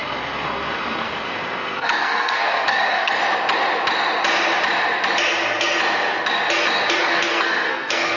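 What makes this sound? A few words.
metal strikes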